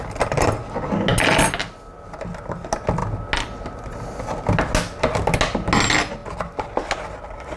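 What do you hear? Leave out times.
Stiff clear plastic clamshell packaging crackling and clicking in irregular bursts as it is handled and pulled apart, with small metal parts of a hot wire foam cutter (bent rods and nuts) clinking onto the wooden baseboard.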